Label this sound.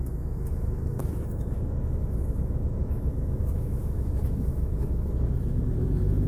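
car interior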